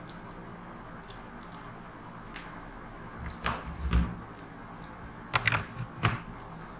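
Steady background hiss with a handful of sharp knocks and clicks in the second half, the loudest a low knock about four seconds in.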